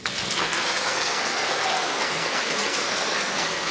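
Audience applauding: the applause breaks out just after the last piano notes die away and then carries on steadily.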